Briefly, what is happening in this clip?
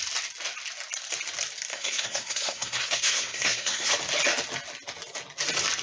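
Foil wrappers of trading card packs crinkling and tearing as they are opened, mixed with the light flicking of the cards being handled. It comes in long stretches broken by several short pauses.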